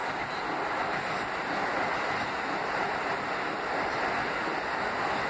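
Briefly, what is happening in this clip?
R160 subway train running through a station without stopping.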